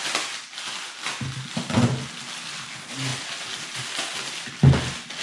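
Plastic wrapping crinkling and rustling as an air compressor is pulled out of it, with handling knocks, the loudest a thump about four and a half seconds in and another about one and a half seconds in.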